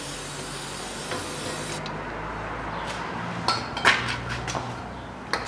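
Aerosol cleaner sprayed through its extension straw, hissing as spilled engine oil is washed off around the oil-pan drain plug, then stopping about one and a half seconds in. Several sharp metallic clinks and knocks follow, the loudest about three and a half seconds in.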